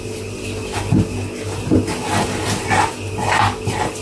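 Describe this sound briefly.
Metal spoon clinking and scraping against a glazed ceramic bowl as a thick herbal paste is stirred and worked.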